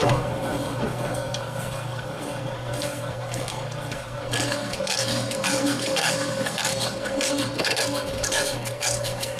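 An electric stand mixer starts up and runs steadily, its dough hook turning lumps of dough and sugar in a stainless steel bowl. From about halfway, the lumps and hook rattle and scrape against the bowl more and more.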